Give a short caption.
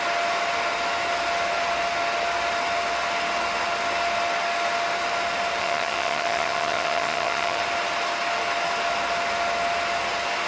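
Film projector running steadily: an even motor whir with a constant high whine.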